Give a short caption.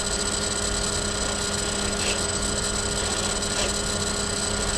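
Steady electrical hum: several fixed tones over an even noise floor, unchanging throughout, with a few faint clicks now and then.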